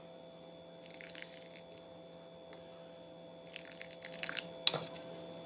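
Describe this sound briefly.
A steel ladle stirring and scooping thin rasam in a stainless-steel pot.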